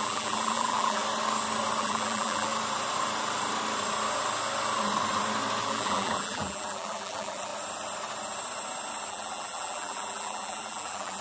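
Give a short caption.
Two Metabo cordless drills boring 22 mm spade-bit holes through 40 mm larch at the same time.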